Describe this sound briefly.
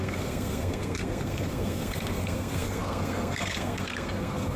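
Steady low hum of the supermarket, with shopping-cart rattle and several light knocks and clatters as plastic quark tubs are taken off the chilled shelf and dropped into a wire shopping cart.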